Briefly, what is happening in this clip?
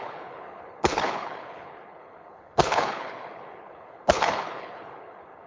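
Browning High Power pistol firing five single shots of 9mm NATO ammunition at an unhurried pace.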